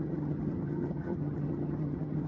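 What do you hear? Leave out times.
Steady low rumble of a Boeing 737-800 in its climb, from the cabin: the CFM56-7B engines and airflow heard from a window seat over the wing.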